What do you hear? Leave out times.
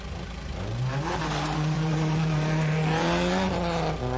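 Car engine running with a low steady hum.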